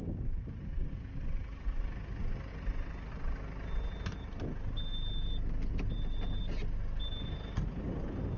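A vehicle engine running with a steady low rumble; about halfway through, a reversing alarm beeps four times, about once a second, with a few sharp knocks among the beeps.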